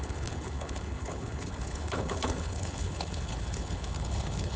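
Oysters on the half shell and skewered shrimp sizzling on a gas grill, an even hiss dotted with small crackling pops over a steady low rumble.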